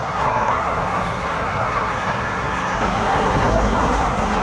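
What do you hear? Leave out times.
Road traffic passing on a concrete road.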